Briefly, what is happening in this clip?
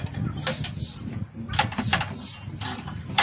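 Irregular clinks and clicks of a ratchet and socket on metal, with scattered sharp knocks, as engine mounting bolts are fitted and tightened.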